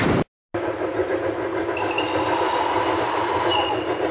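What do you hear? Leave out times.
Narrow-gauge (760 mm) forest-railway steam locomotive working slowly past with a train of empty log bogies: steam hissing from the cylinders over the clatter of the engine and the wagons' wheels.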